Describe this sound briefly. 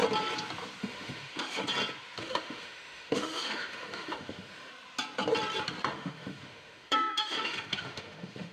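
Metal slotted spatula stirring and scraping chicken pieces coated in ginger-garlic paste around a metal pot, with irregular strokes that make the pot ring briefly, over the sizzle of the chicken frying in oil.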